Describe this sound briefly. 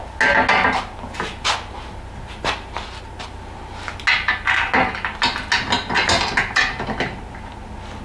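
Metal cab support bar clanking and clinking against the tractor cab frame as it is fitted into place.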